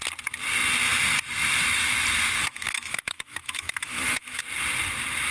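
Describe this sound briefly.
Motocross dirt bike engine heard from a camera mounted on the bike, revving up and falling off again and again as it is ridden around the track. Frequent short knocks and breaks cut through the engine sound.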